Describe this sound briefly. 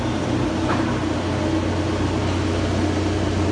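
Industrial finger-jointing line running: a steady motor and conveyor hum, with a few sharp knocks now and then.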